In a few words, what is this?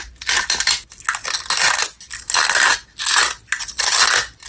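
slime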